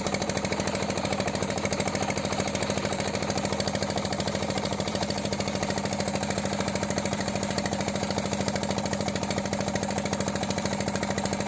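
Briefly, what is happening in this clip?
Old single-cylinder Petter stationary engine starting.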